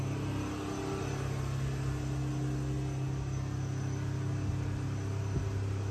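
A motor yacht under way on inboard diesel power, freshly in-frame overhauled, with the engines holding a steady cruise of about 2100 rpm and 17 knots, heard from inside the cabin. A steady low engine hum sits under a constant rush of water along the hull; the engines are running right.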